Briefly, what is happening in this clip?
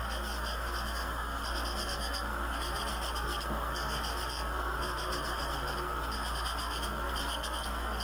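Black marker tip rubbing and scratching on sketchbook paper in quick repeated strokes as an area is filled in solid, over a steady low hum.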